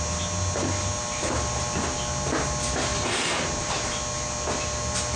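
Steady electrical hum from two running HHO (oxyhydrogen) generator units, with a few faint clicks and a short hiss about three seconds in.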